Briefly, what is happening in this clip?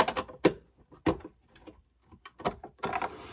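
Mini glass liquor bottles and a plastic display case clicking and knocking as they are handled: about eight light, irregular clicks.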